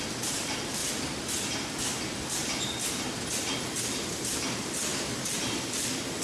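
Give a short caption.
Automatic feeding conveyor and flow-wrapping packing line running.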